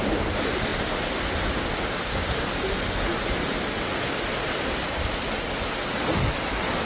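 Steady rushing noise of wind and sea water around a small boat, with its motor stopped and no engine sound.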